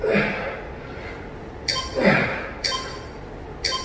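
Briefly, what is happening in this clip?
A man's heavy breathing while holding a back-extension exercise.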